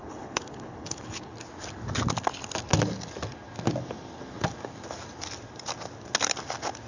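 Wet snow and ice crunching and crackling in irregular clicks and short scrapes, the crackling getting denser near the end.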